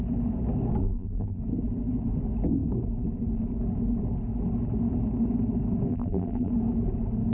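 Loud, steady low rumble with a hum, heard underwater: a hot tub's pump and jets churning the water around a submerged camera, muffled, with little treble.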